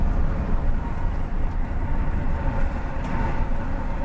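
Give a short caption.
Engine and road noise of a moving bus heard from inside its cabin: a steady low rumble at highway speed.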